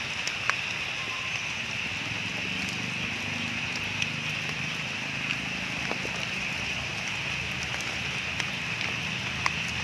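Steady rain falling on leaves and ground, with a few sharp drips ticking close by.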